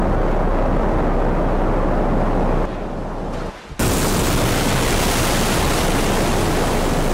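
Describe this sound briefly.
Hurricane-force wind blowing hard over the microphone, very loud.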